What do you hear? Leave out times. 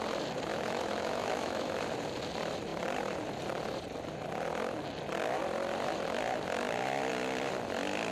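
Dirt bike engine running hard at race pace, its revs rising and falling with throttle and gear changes, heard from a helmet camera with rushing wind noise.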